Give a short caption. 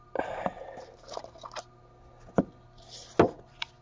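Trading cards in hard plastic holders being handled: short rustles and several sharp clicks and taps.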